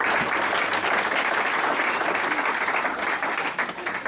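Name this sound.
applause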